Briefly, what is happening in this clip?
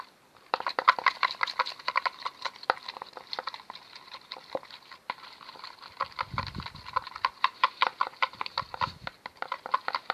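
A thin stick stirring clear slime glue and blue colouring in a plastic bowl, clicking and scraping against the bowl in quick runs of ticks.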